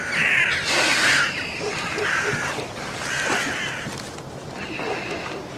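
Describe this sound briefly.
Crows cawing.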